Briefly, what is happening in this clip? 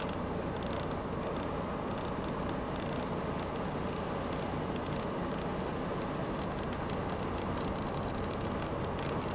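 Engines of a river car ferry running steadily.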